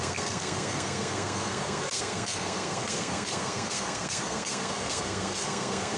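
Finger-pump spray bottle misting, about nine quick sprays in a row, two to three a second, over a steady background hiss.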